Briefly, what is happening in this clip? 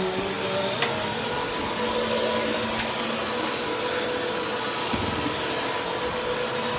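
Bagless upright vacuum cleaner running steadily with a high motor whine, its hose and brush attachment working carpet.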